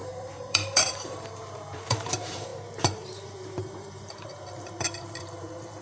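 Metal spoon clinking and scraping against an aluminium cooking pot while cooked noodles are spooned out, with about seven sharp clinks at uneven intervals over a faint steady hum.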